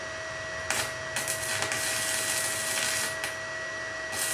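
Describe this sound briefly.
Stick welding with a Wintech WIN200 Mini Pro inverter welder and a 3.2 mm electrode on thick steel plate.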